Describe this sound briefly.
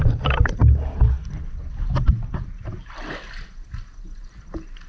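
Water sloshing around shoe-clad feet soaking underwater, heard muffled through a camera under the surface.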